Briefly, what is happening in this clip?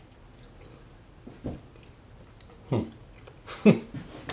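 A person chewing a mouthful of smoked turkey wing meat.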